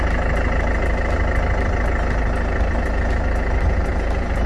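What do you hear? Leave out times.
Vehicle engine idling steadily, with a constant low rumble.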